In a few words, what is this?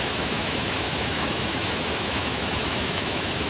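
waterfall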